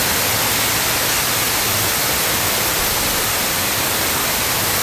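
Heavy rain driven sideways by strong wind: a steady, even hiss of downpour.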